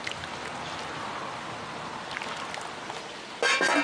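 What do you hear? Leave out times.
A pot of orzo soup bubbling on the fire, with a few light taps of a wooden spoon against the pot.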